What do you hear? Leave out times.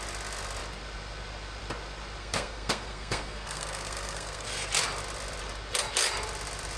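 Three-phase Goodman air-conditioner condensing unit running steadily, its compressor and condenser fan giving a constant low hum, now running as it should after a faulty contactor was replaced. Sharp clicks, mostly in pairs, come now and then over the hum.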